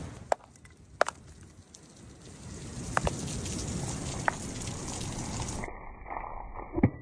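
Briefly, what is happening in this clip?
Outdoor wind rumble on the microphone, rising and falling, with a few scattered sharp clicks and knocks.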